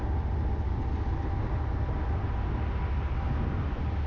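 Freight train of tank cars rolling past, a steady loud rumble of wheels on rail, heard from a moving vehicle pacing it, with deep wind and road rumble mixed in.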